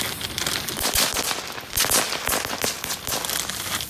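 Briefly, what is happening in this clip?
Nico packet crackers (small F2 firecrackers) going off on the ground.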